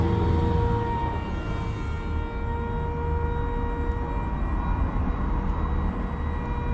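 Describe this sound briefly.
A steady machine hum: one held tone with its overtones over a low rumble, unbroken throughout.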